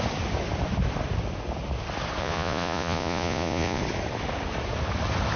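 Sea surf: small waves breaking and washing, swelling louder a few seconds in, with wind rumbling on the microphone and a brief thump about a second in.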